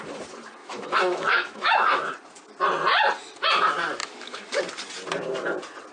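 Magyar Vizsla dogs barking during play, with a run of loud, short barks between about a half and three and a half seconds in and softer ones before and after.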